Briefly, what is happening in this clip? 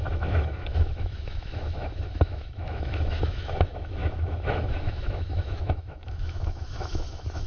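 Skis carving and scraping down a steep snow slope, the scrape rising and falling in loudness, with steady wind buffeting the action camera's microphone.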